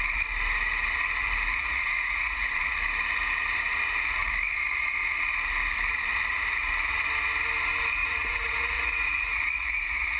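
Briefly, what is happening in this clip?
Triumph Tiger Explorer adventure motorcycle riding along a gravel track, heard from a camera mounted low on the front fork: a steady, muffled engine and wind rumble with a constant hiss and a faint engine tone that comes and goes.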